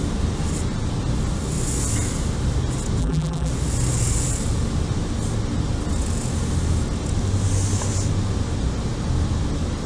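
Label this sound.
marker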